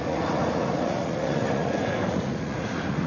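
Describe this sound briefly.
Jet engines of an Airbus A320 airliner at takeoff thrust as it climbs away: a steady, loud jet noise that swells slightly now and then.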